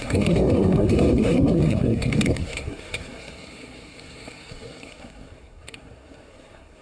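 Paraglider landing: air rushing over the helmet camera's microphone as the pilot comes in low over the grass and touches down. It falls away about two and a half seconds in, leaving faint rustling and a few small clicks.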